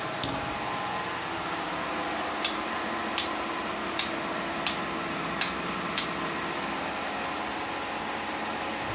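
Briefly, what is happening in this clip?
Yanmar diesel generator running with a steady drone, with scattered sharp clicks and a few low knocks over it.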